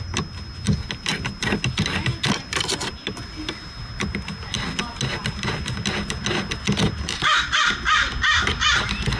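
Screwdriver working a hose clamp on an intake coupler, with scattered small metal clicks and taps. About three quarters of the way through comes the loudest part: a quick run of rasping sounds, about four a second, lasting around two seconds.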